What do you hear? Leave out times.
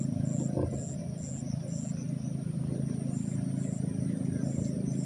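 Night-time outdoor ambience.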